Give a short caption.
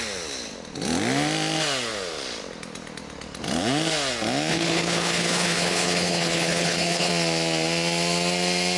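Chainsaw revved in a few quick blips.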